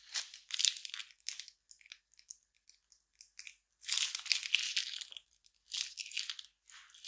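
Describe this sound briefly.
Clear slime with sequins squeezed from a plastic piping bag, giving quiet, irregular bursts of crinkling and crackling.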